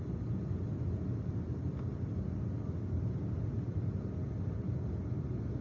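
Steady low rumble of an Embraer E190-E2 airliner heard from inside the cabin.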